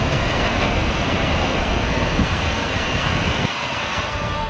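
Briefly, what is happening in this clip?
Ocean waves breaking.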